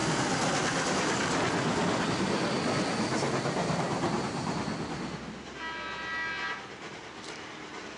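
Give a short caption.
NSWGR C35-class 4-6-0 steam locomotive 3526 and its train approaching and running through.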